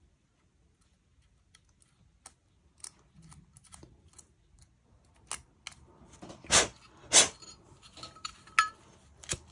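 Light metallic clicks and scrapes as a Zippo lighter is handled and put back together, then two loud sharp strikes about half a second apart as the lighter is opened and lit, followed by a few smaller clicks near the end.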